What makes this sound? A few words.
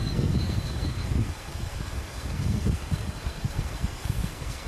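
wind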